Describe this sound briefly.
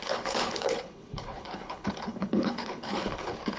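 Irregular clicking and clattering of hard plastic as toy doctor-set pieces are pried out of a clear plastic packaging tray and handled.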